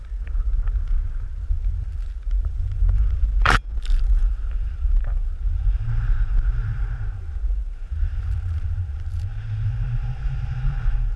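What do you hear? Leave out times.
Snowboard sliding and scraping over snow, the hiss swelling and fading with each turn, over a low rumble of wind on the microphone.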